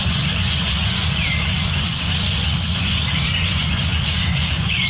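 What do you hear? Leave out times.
Small birds chirping in short, repeated calls over a steady low rumble.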